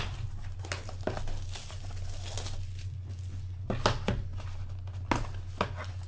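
A shrink-wrapped cardboard trading-card box being torn open by hand: plastic wrap crinkling and cardboard tearing, with several sharp snaps. A steady low hum runs underneath.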